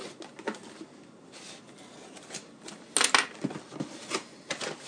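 A cardboard parcel being handled and opened by hand: irregular rustling, scraping and clicking noises, with a loud burst of tearing a little after three seconds in.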